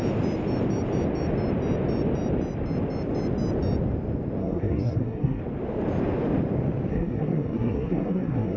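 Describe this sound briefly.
Airflow buffeting the microphone of a paraglider's camera in flight: loud, steady wind rumble.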